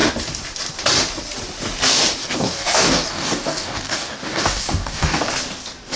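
Cardboard shipping box being opened and handled: flaps and packing scraping and rustling in irregular bursts, with a few sharp knocks.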